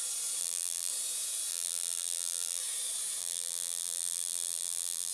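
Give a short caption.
Electric band sawmill with a 15 kW motor, its band blade sawing lengthwise through a large log: a loud, steady, high-pitched sawing hiss.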